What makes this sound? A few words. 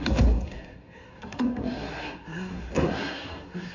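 door knock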